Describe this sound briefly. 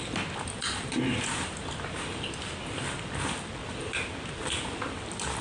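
Eating by hand: fingers squeezing and mixing rice on a banana leaf, with wet chewing and lip smacks. Irregular soft clicks and squelches.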